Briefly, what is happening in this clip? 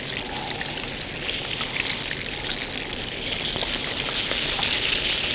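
Oat-coated chicken escalopes frying in oil over medium heat.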